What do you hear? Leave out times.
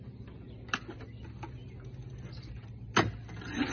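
Child's mini dirt bike running with a low steady hum. A few sharp knocks break in.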